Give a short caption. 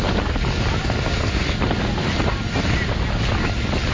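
Wind rumbling hard on the microphone aboard a motorboat running steadily across the lake. A faint, steady engine whine and water noise sit under the wind.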